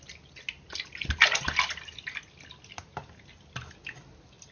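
The last of the milk dribbling and dripping from a plastic jug into a stainless steel pot: a brief splashing trickle about one and a half seconds in, then scattered single drips.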